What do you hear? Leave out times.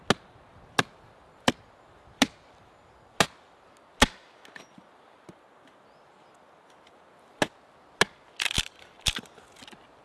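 Hatchet chopping at a stick held upright on a wooden chopping stump.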